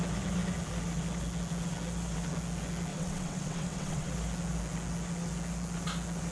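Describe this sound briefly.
Motorized arthroscopic shaver running with a steady low hum as its toothed blade rotates against soft tissue.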